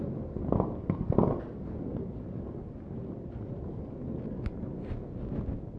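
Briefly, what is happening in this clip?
Handling noise from carrying bags and a camera on the move.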